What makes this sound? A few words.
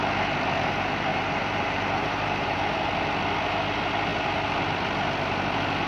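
tractor engine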